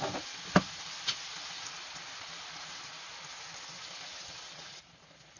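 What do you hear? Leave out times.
Sliced pork, onion, carrots and green beans sizzling as they are stir-fried in a nonstick pan, with scattered knocks and scrapes of the stirring utensil.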